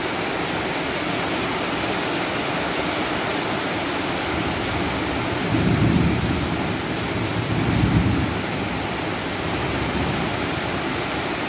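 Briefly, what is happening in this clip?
Heavy rain falling steadily.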